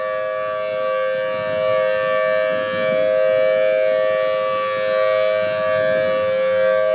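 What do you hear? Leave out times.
Federal Signal Thunderbolt 1000T outdoor warning siren sounding its steady full-alert tone, a loud held chord of two close notes.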